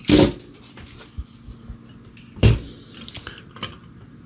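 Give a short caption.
Handling noises at a soldering bench: a few sharp knocks and clicks.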